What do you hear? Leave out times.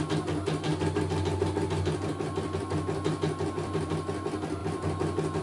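Computerized embroidery machine stitching a design: a rapid, even needle clatter under a motor whine that steps up and down between a few pitches. It runs smoothly, with no problems.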